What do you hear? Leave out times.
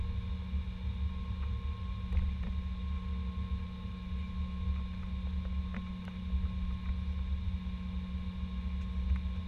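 Cabin noise of an Airbus A320 on the ground: a steady engine and air-conditioning drone with a low rumble and several steady whines.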